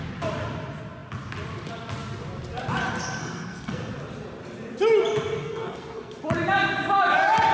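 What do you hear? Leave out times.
A basketball bouncing on a gym floor, mixed with players' indistinct voices and calls, echoing in a large hall.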